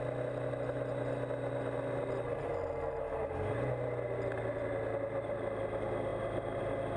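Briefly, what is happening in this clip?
Motorcycle engine running steadily at cruising speed, heard from a camera mounted on the bike, with road and wind noise.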